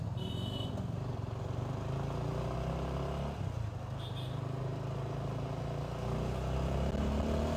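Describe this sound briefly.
Motorcycle engine running and pulling as the rider gathers speed in traffic, with wind noise on the helmet camera. A few short high-pitched beeps cut in.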